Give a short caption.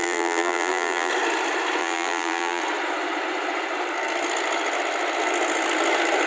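Tracked Massey Ferguson tractor's diesel engine running steadily while it pulls a rotary tiller through wet paddy mud.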